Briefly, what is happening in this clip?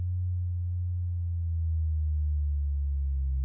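A miniature Bose Videowave II woofer, out of its enclosure in free air, playing a steady low bass sine tone from a signal generator at a fair bit of cone excursion, with faint overtones above it.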